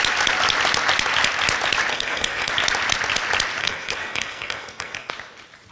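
An audience applauding, with a few loud, close hand claps standing out from the general clapping. The applause dies away about five seconds in.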